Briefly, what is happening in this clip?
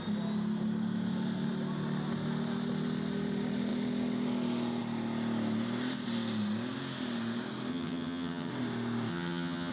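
A John Deere pro stock pulling tractor's turbocharged diesel engine runs at full load dragging a pull sled.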